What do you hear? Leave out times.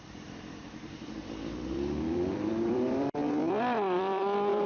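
Yamaha R1's inline-four engine with a Yoshimura exhaust, under hard acceleration and growing steadily louder as the bike approaches on its back wheel.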